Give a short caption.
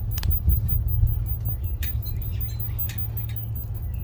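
Low, uneven rumble of wind on the microphone, with a few faint scattered light clicks and ticks.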